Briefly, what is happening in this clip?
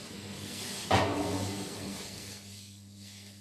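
KONE traction elevator.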